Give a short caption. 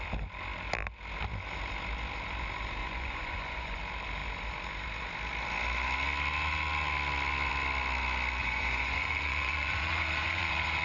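Powered paraglider's Simonini two-stroke engine and propeller running, with wind rushing over the microphone.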